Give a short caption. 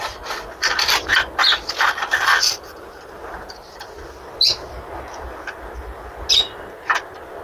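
Hand work on PVC pipe.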